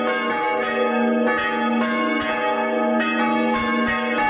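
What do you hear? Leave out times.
Church bell rung by hand with a rope, ringing steadily with strokes following one another in quick succession, heard up close inside the wooden belfry.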